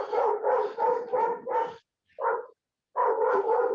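A dog barking rapidly, about four barks a second, with a short break a little past the middle before it starts again.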